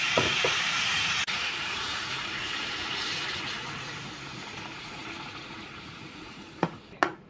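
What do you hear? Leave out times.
Chicken and curry powder sizzling in a hot electric pan.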